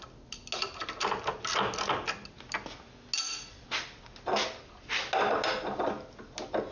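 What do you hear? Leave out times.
Irregular metal clinks and clanks, a dozen or so sharp knocks, as tools and fittings are handled on a Bridgeport milling machine's head and table while an edge finder is being fitted.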